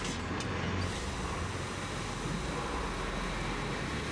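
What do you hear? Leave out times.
Fiber laser cutting machine cutting sheet metal.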